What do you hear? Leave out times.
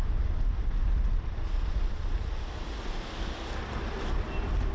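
Wind buffeting the microphone: a loud low rumble that swells and drops in gusts.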